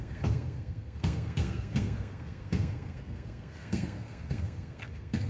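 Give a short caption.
Double-stack intermodal freight cars rolling past, a steady low rumble with irregular clicking thumps from the wheels on the rails.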